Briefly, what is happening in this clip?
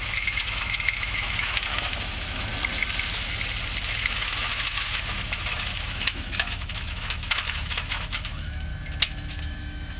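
2A modified crushed limestone pouring out of the raised bed of a 2007 Chevy 3500HD dump truck through the open tailgate, a dense clattering stream of stone over the low rumble of its 6.0 gas engine.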